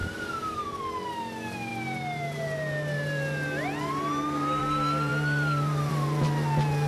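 A wailing siren. Its pitch falls slowly for about three seconds, jumps back up about three and a half seconds in, then falls again. A steady low hum runs underneath.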